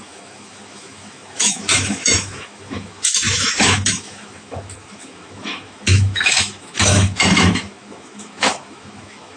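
Metal cooking utensils clinking, knocking and scraping against a pan in a run of irregular strokes, starting about a second in.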